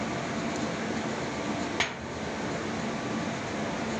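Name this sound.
machinery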